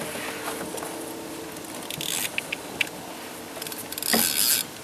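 Water splashing and lapping close by in short bursts, once about midway and more loudly near the end, with scattered small clicks over a faint steady hum.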